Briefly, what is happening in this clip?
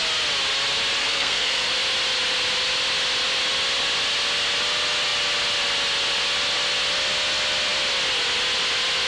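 Electric motors and propellers of an FPV quadcopter, recorded from its onboard camera: a steady buzzing whine over a loud hiss, its pitch rising and falling as the throttle changes.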